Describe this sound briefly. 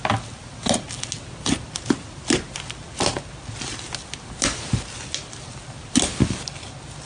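Hands kneading and squeezing a thick white slime streaked with red and orange pigment, giving sharp crackling clicks and pops.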